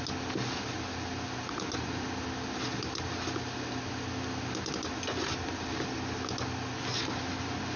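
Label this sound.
clicks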